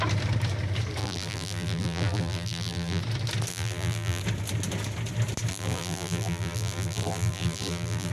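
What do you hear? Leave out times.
Small fishing boat's engine running steadily, with a scatter of short, irregular knocks and rattles.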